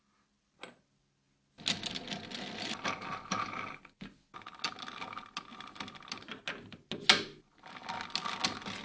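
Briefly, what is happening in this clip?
Steel three-jaw chuck on a milling machine's dividing head being worked by hand, its jaws and scroll clicking and rattling metal on metal.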